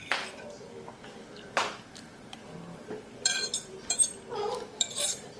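Metal fork scraping and clinking against a ceramic plate while food is scooped up: scattered short clicks and scrapes, busiest in the second half.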